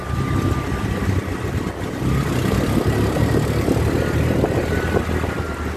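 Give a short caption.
Auto-rickshaw's small engine running as it drives along, heard from inside the cabin, its note rising and falling a little with the throttle.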